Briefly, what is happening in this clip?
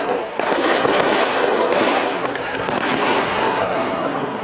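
Aerial firework shells bursting one after another: sharp bangs over a dense, continuous crackle.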